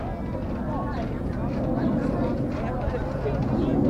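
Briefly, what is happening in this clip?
Indistinct voices of players and spectators talking and calling out across an open playing field.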